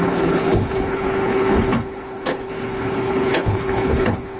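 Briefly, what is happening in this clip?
2011 Star SG-42 Swiss-type CNC automatic lathe running, with a steady hum and tone throughout.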